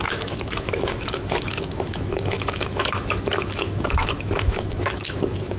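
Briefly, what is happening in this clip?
Close-miked chewing of raw beef tartare: a steady run of wet, sticky mouth clicks and smacks, with bites taken now and then.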